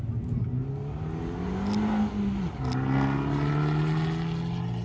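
Abarth 595 hatchback's turbocharged four-cylinder accelerating away hard, revs climbing. The revs drop at a quick gear change about two and a half seconds in, then climb again, with two sharp cracks around the shift.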